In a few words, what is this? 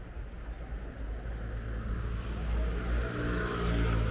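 motor vehicle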